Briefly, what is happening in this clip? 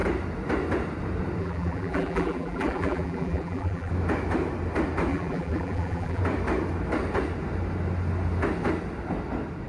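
JR East E257 series limited-express electric train pulling away and accelerating past, over a steady low hum. Its motors give a whine that rises slowly in pitch, and its wheels click over the rail joints in a quickening run. It gets louder as the train passes.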